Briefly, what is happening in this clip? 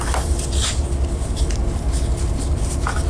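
Irregular sharp clicks and light taps of a Torx T20 screwdriver tightening the captive screws on an AMD SP3 CPU socket's retention frame, handled with gloved hands.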